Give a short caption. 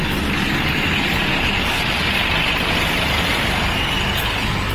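City street traffic: vans and cars running and idling in slow traffic beside the pavement, a steady low rumble.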